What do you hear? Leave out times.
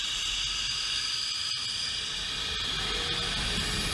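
Low rumble of a delta-wing fighter jet's engine on approach with its gear down.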